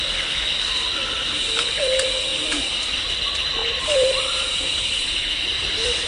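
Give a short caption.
Forest ambience.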